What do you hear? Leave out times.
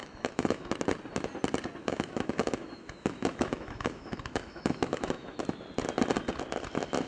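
Fireworks display in full swing: a dense, continuous barrage of shell bursts, bangs and crackling, with thin falling whistles now and then.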